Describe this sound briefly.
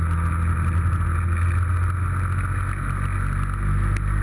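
2006 Yamaha Rhino 660's single-cylinder four-stroke engine running steadily under way at road speed.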